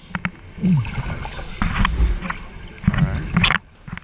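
Underwater sound of a scuba diver breathing: hissing, bubbling exhalations from the regulator, with a few sharp knocks.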